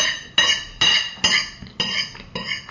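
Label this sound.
fork on plate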